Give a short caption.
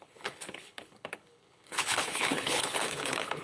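Dry dog kibble clicking into a plastic slow-feeder bowl a few pieces at a time.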